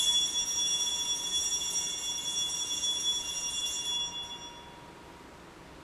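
Altar bell rung at the elevation of the consecrated chalice, one bright multi-toned ring that starts suddenly and fades out over about five seconds.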